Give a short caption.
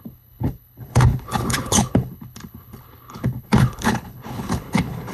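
A cardboard mailer box being cut open with a small blade: scattered clicks, taps and scrapes.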